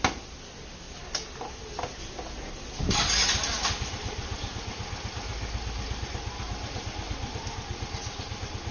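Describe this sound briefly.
A few light clicks.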